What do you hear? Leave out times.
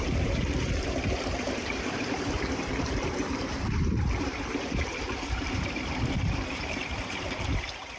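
Wind buffeting the microphone in irregular low gusts over a steady rush of moving water.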